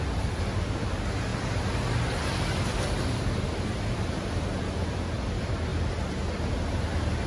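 Steady rushing noise with a low rumble underneath, unchanging, with no distinct event.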